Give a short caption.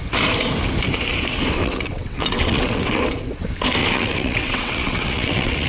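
Mountain bike descending a dry dirt trail, heard through a GoPro Hero 7 Black's built-in microphone: steady wind rush on the microphone mixed with the rumble of the tyres over the dirt.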